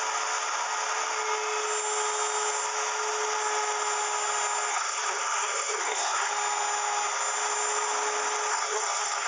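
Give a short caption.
Wood router motor running steadily with a constant whine, as it mills a small block of wood.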